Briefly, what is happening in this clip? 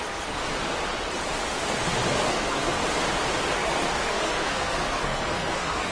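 Gentle ocean waves washing onto the shore.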